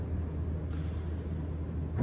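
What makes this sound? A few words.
basketball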